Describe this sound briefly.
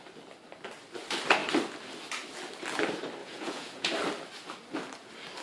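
Bodies, hands and bare feet thumping and scuffling on foam grappling mats as two men wrestle, with irregular knocks.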